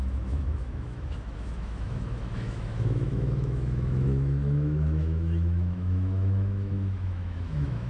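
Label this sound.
vehicle engine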